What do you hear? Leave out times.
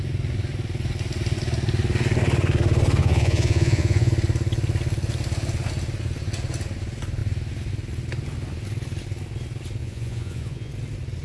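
A motor vehicle's engine.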